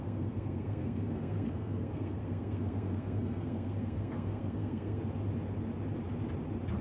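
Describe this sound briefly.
Tugboat's diesel engines running steadily while it tows on a taut line, a deep, unchanging drone.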